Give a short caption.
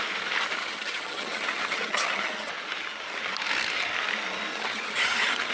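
Mountain bike rolling along a dirt trail: a steady crunch of tyres on loose dirt and grit, with the bike rattling and a few sharp clicks over bumps.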